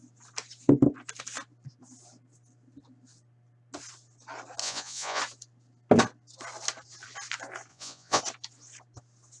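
Objects being handled on a tabletop: bouts of rustling and clatter, with three sharp knocks as something is set down, over a steady low hum.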